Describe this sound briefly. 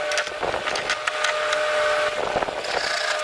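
Hand saw cutting through a plywood board in repeated back-and-forth strokes.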